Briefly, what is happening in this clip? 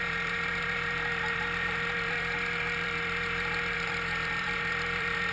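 Fishing trawler's engine and deck machinery running steadily: a constant hum with a steady whine and higher whines that waver slightly in pitch.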